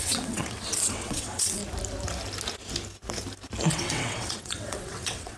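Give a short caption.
Two people eating rice with their hands off steel plates: chewing, with soft squelches and small clicks as fingers mix rice and dal against the metal.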